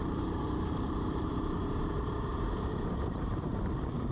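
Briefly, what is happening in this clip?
Rental go-kart driven at racing speed: a continuous motor drone whose pitch drifts up and down with speed, over a heavy rush of wind and road noise.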